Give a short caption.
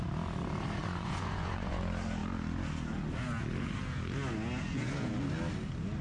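Off-road dirt bike engines revving and running, their pitch rising and falling as riders work the throttle through a tight wooded section.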